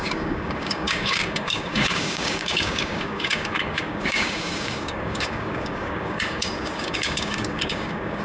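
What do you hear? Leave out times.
Metal clamp hardware being handled and fitted by hand.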